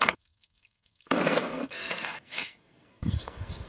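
Vegetable prep sounds: a knife knocks a few times through green stems onto a wooden cutting board at the start. After a short gap come crunching and rustling of vegetables being handled, with one sharp crunch, before a brief pause and duller handling as shredded vegetables are packed into a glass jar.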